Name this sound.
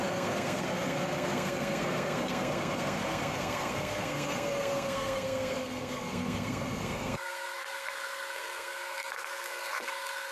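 band saw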